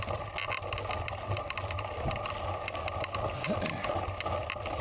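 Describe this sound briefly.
Mountain bike riding fast over a loose gravel and dirt trail: a steady rumble and crunch of the tyres with constant irregular rattling and knocking from the bike over the rough surface.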